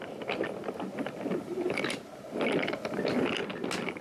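Wooden toy railway trucks rolling and rattling along wooden track as they are pushed over a hill piece, with a few sharp clicks.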